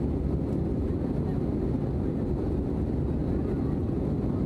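Cabin noise of an Airbus A320 climbing after take-off: a steady low rumble of the jet engines and rushing air, heard from inside the passenger cabin.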